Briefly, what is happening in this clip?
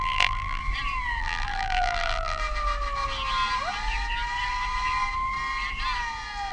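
Emergency vehicle siren wailing.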